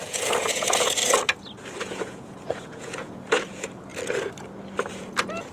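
A Tonka steel toy crane's bucket scraping and crunching through sand, then a few separate sharp clicks and knocks from its metal arm and bucket.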